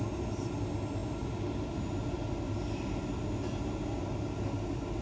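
Cabin noise inside a Boeing 737-800 descending on approach: the steady, even sound of its CFM56-7B engines and the rushing air along the fuselage, with a few faint steady tones through it.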